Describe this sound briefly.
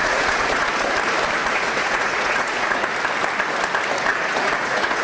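The last chord of a grand piano dies away.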